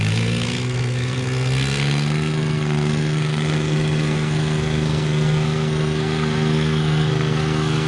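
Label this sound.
tractor engine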